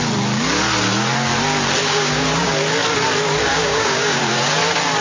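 Tube-chassis rock buggy's engine revving hard under load as it claws up a steep dirt gully, its pitch rising and falling over and over.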